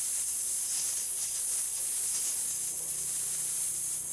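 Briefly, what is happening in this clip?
High-pressure jet from a DEKTON DK-HPW3500W industrial pressure washer blasting against a concrete block to strip off hardened cement: two short spurts.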